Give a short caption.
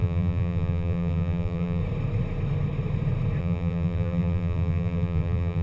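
A car engine idling steadily while the car stands still, heard from inside the cabin as a low, even hum.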